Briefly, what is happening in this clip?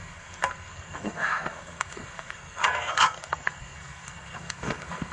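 Food sizzling in a cast-iron Dutch oven over a campfire, with scattered crackles and ticks over a steady low rumble.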